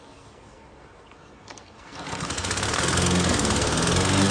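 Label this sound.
lawn mower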